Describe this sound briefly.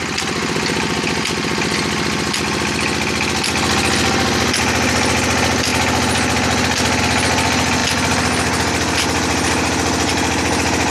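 Stationary engine running steadily, driving a sugarcane crusher through flat belts.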